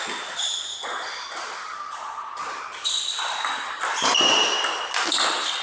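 Table tennis ball clicking off bats and table in a rally, with the sharpest hits about four and five seconds in. Short ringing pings of the ball sound throughout.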